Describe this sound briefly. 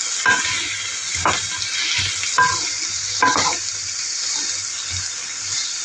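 Bean sprouts, carrots and green bell pepper stir-frying in oil in a non-stick pan: a steady sizzle, broken by irregular knocks and scrapes as a wooden spatula tosses the vegetables against the pan.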